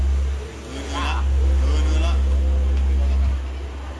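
A deep, steady rumble that is the loudest sound throughout, easing off near the end, with a person's voice speaking briefly about a second in and again about two seconds in.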